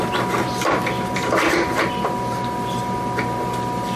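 Hard plastic clicks and knocks as the incubator's fan-and-motor housing is handled and seated in its plastic cover: one knock about a second in, then a quick cluster of clicks just after. A steady faint hum runs underneath.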